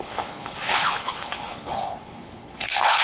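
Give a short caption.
A Jenga tower of wooden blocks collapsing onto a hardwood floor.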